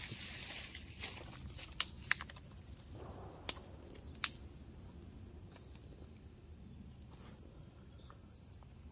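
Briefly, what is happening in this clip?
Insects chirring in a steady, high-pitched chorus.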